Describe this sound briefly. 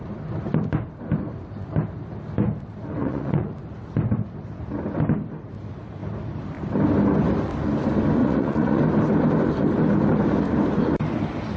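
Fireworks display.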